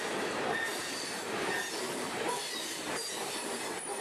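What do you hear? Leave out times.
Norfolk Southern mixed freight train cars rolling past at close range: a steady loud roar of steel wheels on rail, with repeated clatter and brief high-pitched wheel squeals coming and going.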